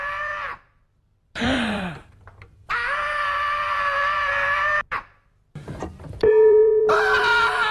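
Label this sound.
man screaming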